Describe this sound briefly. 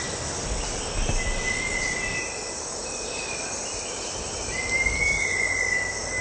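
Rainforest ambience: a steady high insect drone with a bird calling in long, thin notes a few times.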